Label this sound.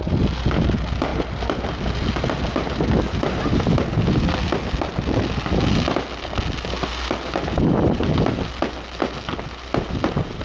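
fireworks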